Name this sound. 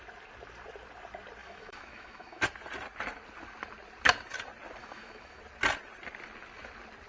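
knocks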